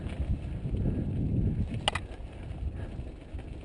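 Soft-tail mountain bike rolling down a mountain trail: tyre and rolling noise, stronger in the middle, with a sharp click just after two seconds in.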